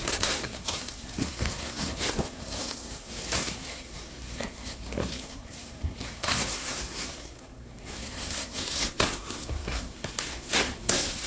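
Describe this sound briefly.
Clear plastic shrink-wrap being torn off new stretched canvases and crumpled.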